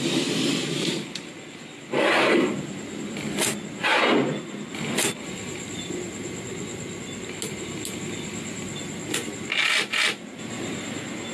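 Small magnetic balls on a magnet-ball model: a few sharp clicks as pieces snap into place, and three short scraping rubs as the model is handled.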